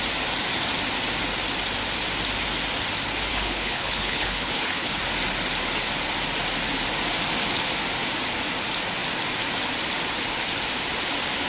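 Steady, even rush of water noise that holds unchanged throughout.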